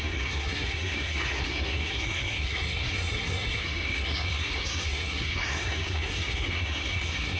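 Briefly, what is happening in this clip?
Distant narrow-gauge steam locomotive standing and making steam: a steady high hiss over a low rumble.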